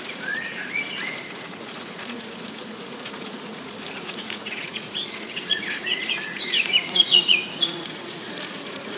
Soundscapes > Nature
Ant Hill recorded with a Røde NTG5.